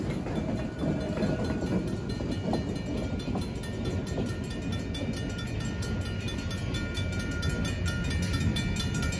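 Railroad crossing bell ringing in steady, evenly spaced strokes over the low rumble of an EMD SW1500 switcher locomotive passing over the crossing and moving off. A brief hiss comes near the end, as the crossing gates begin to rise.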